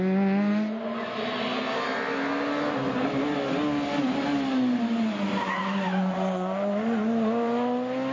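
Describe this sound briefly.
Rally cars passing one after another on tarmac stages, engines revved hard, the pitch repeatedly climbing and dropping through gear changes and lifts, with tyre squeal as they slide through the bends.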